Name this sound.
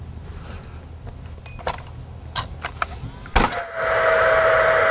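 nail gun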